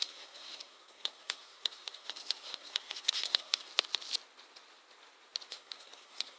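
Irregular quick taps of typing on a touchscreen keyboard, several clicks half a second in flurries, thinning out about four and a half seconds in.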